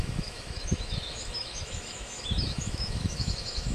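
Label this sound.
songbirds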